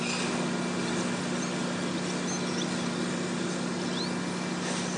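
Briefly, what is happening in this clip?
A steady low mechanical hum, as of an engine running at a constant speed, with a few faint ticks over it.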